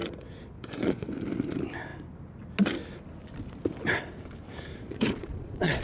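Scoops of carp mix (particles and sweetcorn pellets) being tipped into a bait boat's hopper: a series of short, sharp sounds about a second apart.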